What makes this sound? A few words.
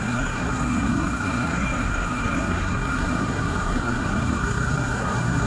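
recovery machine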